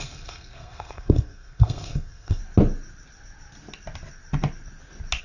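Several scattered clicks and knocks of a USB cable and a plastic battery charger being handled and plugged into a phone charger adapter, the loudest about three seconds in.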